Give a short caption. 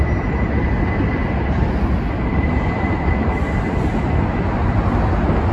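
Distant subway train running on the elevated structure: a steady low rumble.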